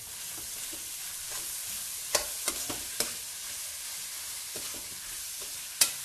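Vegetables sizzling in hot oil in a metal kadai while being stir-fried with a metal slotted spoon to mix in the spice powders, the spoon clinking and scraping against the pan a few times, with a quick cluster of clinks near the end.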